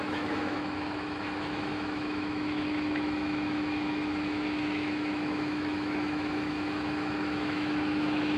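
A steady machine hum holding one even pitch over a rushing background noise, unchanging throughout.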